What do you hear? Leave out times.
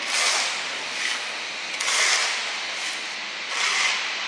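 A rail transfer cart running along a steel track set into a concrete floor.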